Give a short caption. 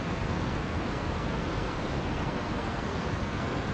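Rushing water of a mountain creek pouring through a narrow rock gorge.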